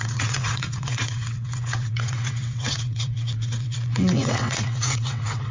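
Cardstock being scored and handled on a plastic scoring board with a bone folder: light scrapes and rustles with scattered sharp taps, the loudest about half a second in, over a steady low hum.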